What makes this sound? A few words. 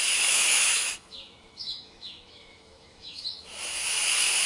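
birds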